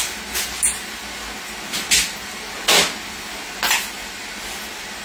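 Kitchen handling noises: about six short, separate scrapes and taps spread over five seconds.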